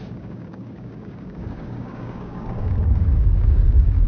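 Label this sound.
rumble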